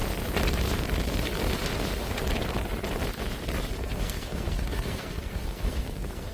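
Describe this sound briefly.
Wind buffeting the microphone: a low rush of noise that swells and eases with the gusts.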